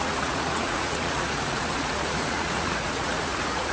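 Shallow rocky mountain stream rushing over rocks and small rapids: a steady, even rush of water.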